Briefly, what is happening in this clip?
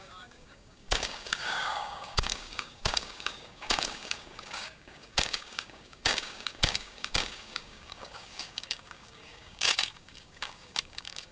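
Shotgun fired from the shooter's own shoulder in quick strings of loud shots, with short pauses between strings. Between the shots come many smaller clicks and knocks as shells are loaded and the gun is handled.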